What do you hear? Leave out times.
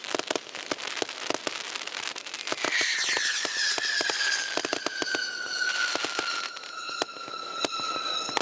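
Fireworks display: dense crackling and popping of aerial bursts throughout.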